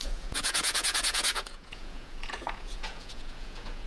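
Scissors working the plastic nozzle of an empty container: a run of quick, evenly spaced rasping strokes, about a dozen in a second, followed by a few light clicks.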